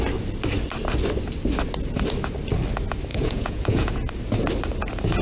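Footsteps going down a stairway: irregular sharp taps and scuffs, a few louder ones about half a second in and again near the end, over a steady low rumble.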